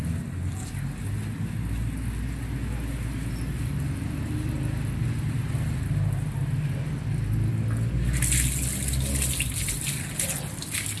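Low rumble, then about eight seconds in water from a garden hose starts splashing onto a wet dog's coat and the concrete, a steady hiss with fine crackles.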